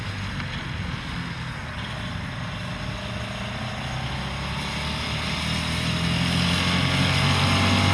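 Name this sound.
car engine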